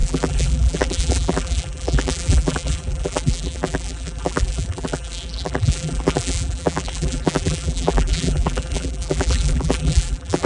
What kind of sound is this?
Sound effects > Human sounds and actions
Date and Time: 29th april, 2025 at 7:45 pm Venue: Moreira do Lima, Ponte do Lima Sound type: Sound signal – not characteristic of the venue but stood out from the rest Type of microphone used: Iphone 14 omnidirectional internal microphone (Dicafone was the application used) Distance from sound sources: I recorded with my phone in my hands while walking, so 1 meter approximately